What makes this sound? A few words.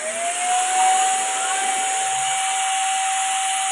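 paint sprayer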